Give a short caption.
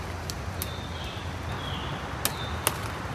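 Forest ambience.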